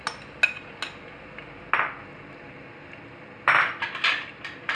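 A metal spoon tapping and scraping against a ceramic bowl as chopped red onion is knocked out into a pot of oil: a few sharp clinks in the first second, a scrape about two seconds in, and a louder rough scraping run near the end.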